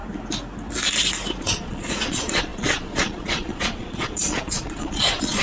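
Fried prawn crackers being snapped apart by hand and crunched while chewing, a run of irregular sharp crackles.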